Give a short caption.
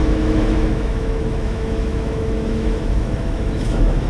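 Electric train running along the track, heard from the cab.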